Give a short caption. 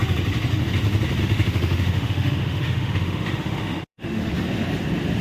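Auto-rickshaw engines running close by with a steady low hum.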